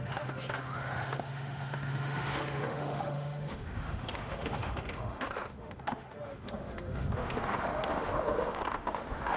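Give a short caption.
Skateboard wheels rolling on a concrete skatepark bowl, with many sharp clacks from the board and trucks.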